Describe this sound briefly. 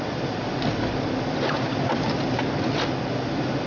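Inside a car on a snowy highway: a steady hum of engine and tyres.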